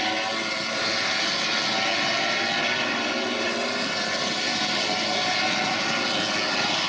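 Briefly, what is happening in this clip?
Several MotoGP racing motorcycles, four-stroke 1000 cc prototypes, passing at high revs, their engines overlapping into a steady, continuous high whine.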